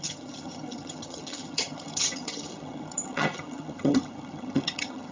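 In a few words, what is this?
motor windings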